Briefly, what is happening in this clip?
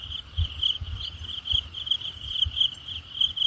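An insect, cricket-like, chirping steadily.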